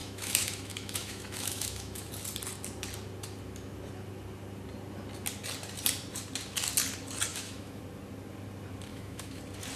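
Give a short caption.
Dried rose leaves rustling as they are stripped by hand from dried rose stems, in four bursts with pauses between.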